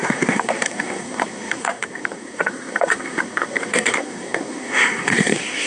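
Irregular clicks and knocks of hard plastic as a Mega Bloks drop pod toy is handled and its panels are opened, loudest about one and a half seconds in and again around three and a half seconds in.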